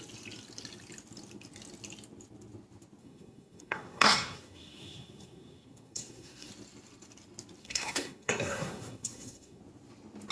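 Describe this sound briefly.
Rinsing rice and urad dal by hand.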